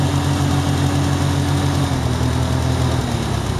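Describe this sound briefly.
A 1949 Farmall Super A tractor's four-cylinder gasoline engine running steadily at idle.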